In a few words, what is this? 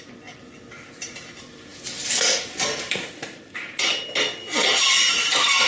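copper pipe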